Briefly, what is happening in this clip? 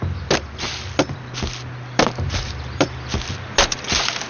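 Axe splitting firewood on a chopping block.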